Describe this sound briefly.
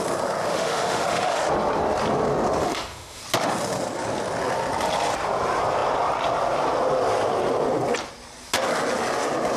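Skateboard wheels rolling over concrete pavement.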